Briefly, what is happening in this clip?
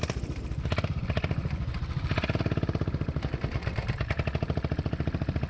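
Royal Enfield Classic 500's single-cylinder engine running steadily under way on a dirt track, a low, rapidly pulsing exhaust beat with road noise over it.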